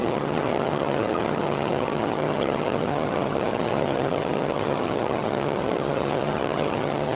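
Steady rush of a river running high and fast.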